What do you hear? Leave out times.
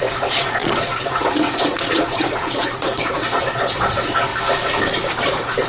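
Steady trickling and splashing of a water fountain, with scattered sharp clicks and knocks of plastic toy cars being handled on a plastic water table.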